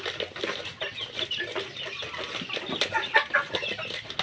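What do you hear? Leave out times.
A flock of young chickens cheeping and clucking without a break as they feed, with a quick run of short pecking taps.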